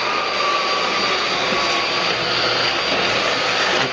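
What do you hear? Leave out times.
Eureka Flash corded stick vacuum running with its motorized floor nozzle pushed back and forth over a sandy, gritty floor mat: a steady hiss of suction with a steady whine.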